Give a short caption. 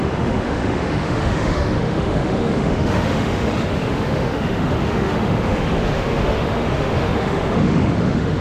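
Ocean surf breaking and washing up the beach, with wind buffeting the microphone.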